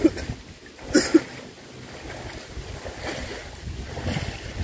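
Wind on the microphone and small waves lapping at a lake shore, a steady rushing noise. Two brief, louder sounds come at the start and about a second in.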